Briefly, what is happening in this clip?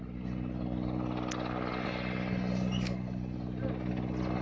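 Helicopter in flight approaching: the low, steady drone of its rotors grows louder.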